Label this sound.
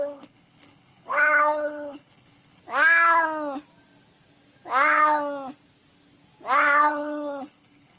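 cat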